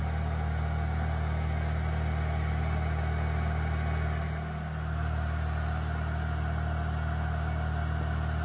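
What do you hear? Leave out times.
Honeybee colony buzzing steadily around its comb inside a wall cavity, over a steady low drone.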